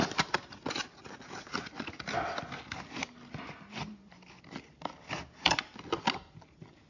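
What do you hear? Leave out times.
Cardboard puzzle-cube box being handled and opened by hand: scattered scrapes, taps and rustles of paper board, with the plastic cube knocking against it as it is slid out.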